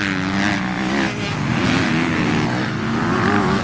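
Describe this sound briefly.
Motocross bike engines revving up and down over and over as the bikes accelerate, shift and back off through the corners and jumps of a dirt track.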